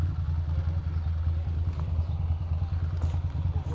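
Ducati Monster 620's air-cooled V-twin engine idling and lugging at walking pace while the bike is eased into a parking spot, a steady low pulsing throb.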